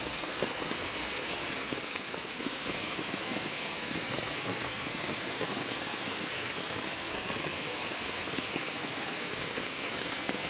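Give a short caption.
Steady rain falling into standing water on flooded pavement and onto the leaves of a shrub, a dense, even hiss.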